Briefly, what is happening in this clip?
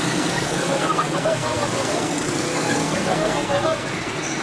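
Outdoor ambience of steady vehicle traffic, with indistinct voices talking throughout.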